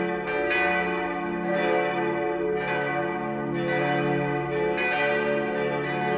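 Church bells ringing, a new strike about once a second with each ring hanging on under the next.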